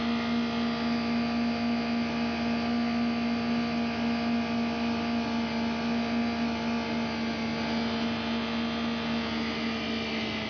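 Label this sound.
jet ski engine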